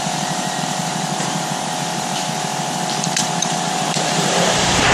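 An engine running with a steady hum, with a low rumble building about four and a half seconds in. A few light, sharp clicks come between about three and four seconds in.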